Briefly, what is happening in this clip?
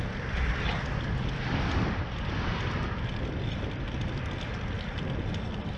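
Steady wind rush on the microphone over a low rumble of a bicycle's tyres rolling on asphalt.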